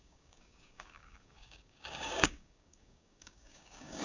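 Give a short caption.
Paper seal tabs being peeled off a Google Pixel 7 cardboard box.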